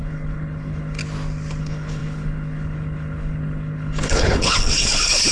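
A trolling motor's steady low hum. About three and a half seconds in, a much louder hissing, crackling noise with a high whine suddenly breaks in over it.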